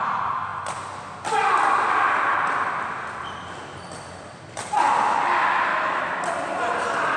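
Badminton rackets striking a shuttlecock: a few sharp smacks spread through a rally, with players' voices echoing in a large hall.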